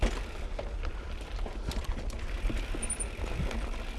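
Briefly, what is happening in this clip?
Mountain bike ridden over a rough dirt trail, knocking and rattling irregularly as it rolls over roots and rocks, with a steady wind rumble on the microphone.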